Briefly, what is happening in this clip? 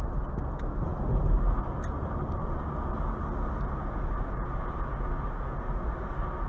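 Car driving, heard from inside the cabin: steady tyre and engine noise.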